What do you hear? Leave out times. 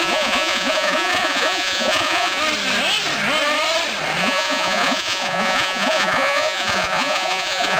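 Small nitro engines of Team Associated SC8 1/8-scale radio-controlled short course trucks revving up and dropping back over and over as the drivers throttle on and off, two or more engine notes rising and falling over one another.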